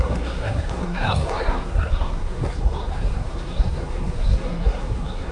We are at a parking lodge between two different schools. We use a "ZoomH1" microphone.